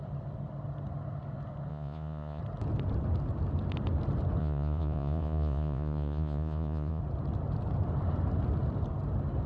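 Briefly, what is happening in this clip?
Inland motor cargo vessel's diesel engine running steadily as the vessel passes close, with water washing along its hull.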